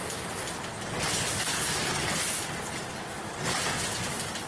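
Scania N94UB single-decker bus on the move, heard from inside the saloon: its five-cylinder diesel engine runs steadily under road and body noise, with two louder swells of rushing noise, about a second in and again just before four seconds.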